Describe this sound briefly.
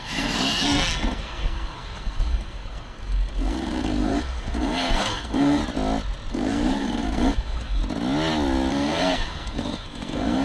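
Off-road motorcycle engine revving up and easing off again and again as the bike accelerates, shifts and slows along a sandy track, heard from the rider's helmet camera.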